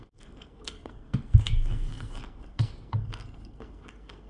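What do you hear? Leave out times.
Close-up chewing and crunching: a person eating raw vegetables such as bitter gourd and cucumber, with raw beef liver, with many irregular crisp crunches and wet mouth clicks.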